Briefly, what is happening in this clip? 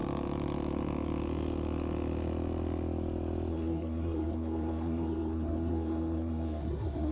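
Yamaha Raptor 700 ATV's single-cylinder four-stroke engine running at steady throttle on a trail ride.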